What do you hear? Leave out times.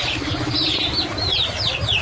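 Birds chirping continuously.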